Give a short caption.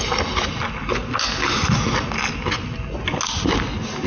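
Close-up chewing and wet mouth clicks from eating pressed meat.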